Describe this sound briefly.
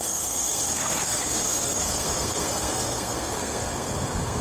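Trane heat pump just shut down by a forced defrost.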